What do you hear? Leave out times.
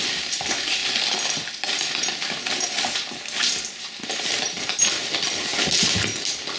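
Wolf pup rummaging in a pop-up fabric ball pit: small plastic balls rattle and knock together and the fabric cube rustles and scrapes, in irregular bursts.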